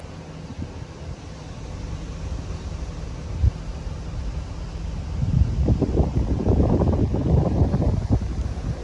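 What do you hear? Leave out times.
A vehicle engine running low and steady at idle.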